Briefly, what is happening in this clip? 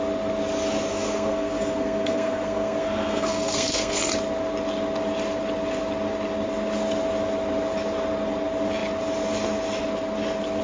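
A steady machine hum made of several fixed tones, unchanging throughout.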